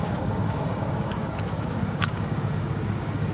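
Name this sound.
vehicle engine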